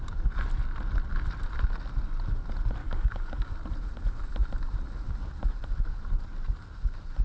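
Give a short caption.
Mountain bike ridden fast over a rough forest dirt trail, picked up by an action camera on the rider: a constant heavy rumble of wind on the microphone mixed with the bumping and rattling of the bike over the ground, with scattered sharp clicks.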